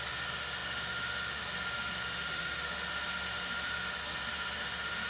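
Steady room background noise: an even hiss with a constant hum, unchanged throughout.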